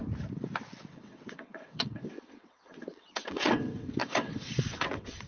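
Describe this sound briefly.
Metal clanks, knocks and rattles from hooking up and readying a round baler: a steel hitch pin dropped through the tongue, panels and latches on the baler, and hydraulic hose couplers being handled.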